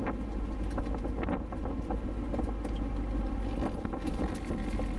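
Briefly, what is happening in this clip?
A car's engine and road noise heard from inside the cabin while driving, as a steady low drone. The engine note shifts a little as the car takes the bends.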